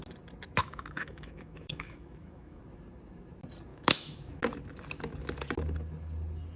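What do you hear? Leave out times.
Plastic surprise-egg capsules and toy balls being opened by hand: sharp clicks and snaps of the plastic halves.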